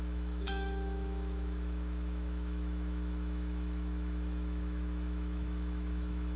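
Steady electrical hum, with a short ringing ping less than a second in.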